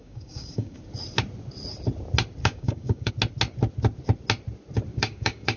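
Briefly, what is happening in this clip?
Hand peeler stripping the skin off a green papaya.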